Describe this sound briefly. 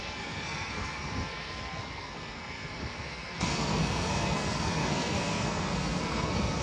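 Jet engines of Blue Angels F/A-18 Super Hornets running as the jets roll and taxi: a steady rushing noise with a high whine that slowly falls in pitch.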